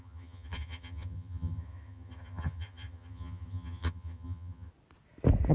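Handling noise: scattered light clicks and taps, then a burst of loud knocks and rumbling near the end as the phone that is filming is picked up and moved.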